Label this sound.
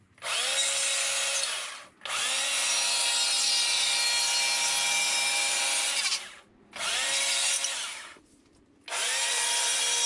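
chainsaw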